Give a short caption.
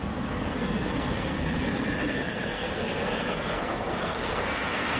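Freight train hauled by an electric locomotive passing close by on the main line.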